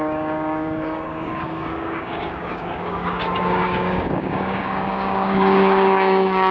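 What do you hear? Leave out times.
Extra 330SC aerobatic plane's six-cylinder Lycoming piston engine and propeller in flight.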